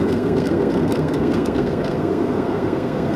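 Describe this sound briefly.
Car driving at a steady speed, heard from inside the cabin: a continuous low rumble of tyres on the road and the engine, with faint clicks now and then.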